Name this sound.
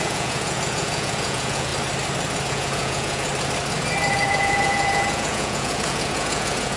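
car engine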